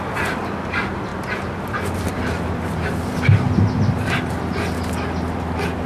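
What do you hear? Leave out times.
An American pit bull terrier leaping at and tugging on a spring-pole rope toy: a quick run of short breaths and scuffs.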